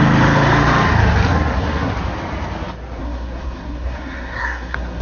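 A motor vehicle's engine running close by, loud at first and fading away about one and a half seconds in, leaving a quieter street background.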